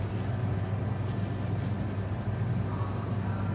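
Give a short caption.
Steady low machinery hum.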